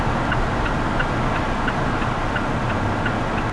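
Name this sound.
turn signal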